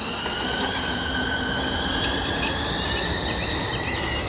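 Front-wheel QS273 electric hub motor of a dirt bike whining as the bike accelerates away under electric power, the whine rising slowly in pitch, then levelling off, over a steady low noise.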